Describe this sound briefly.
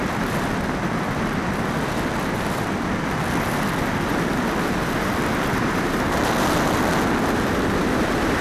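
Onboard recording of an RC model airplane in flight.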